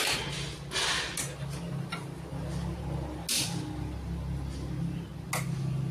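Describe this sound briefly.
Scattered clicks and knocks from switches and knobs being handled on a Yamaha MX-06BT mixer and Firstclass FCA3000 power amplifier.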